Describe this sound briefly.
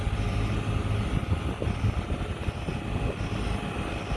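JCB 535-125 telehandler's diesel engine running steadily while the hydraulics lower and retract its telescopic boom.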